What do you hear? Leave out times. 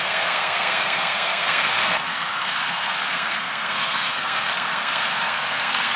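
Claas Lexion 770 combine harvester working in grain maize: a steady, dense machine noise of engine and threshing.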